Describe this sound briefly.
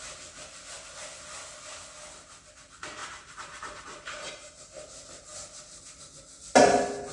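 Scrubbing a metal cooking pot at a kitchen sink: a steady, uneven rubbing and scraping.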